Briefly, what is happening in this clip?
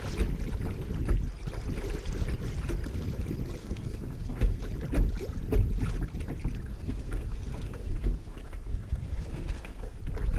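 Water sloshing and splashing against a kayak's hull close to the microphone as it moves down a shallow, riffled river: an uneven rushing with frequent small irregular splashes.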